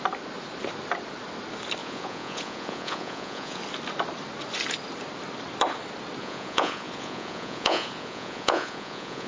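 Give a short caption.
Machete chopping through felled sapling poles.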